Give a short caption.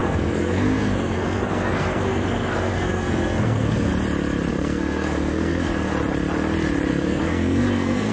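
Snowbike (a dirt bike converted to a snow track and front ski) engine running under load while riding through snow, its pitch rising and falling continually with the throttle.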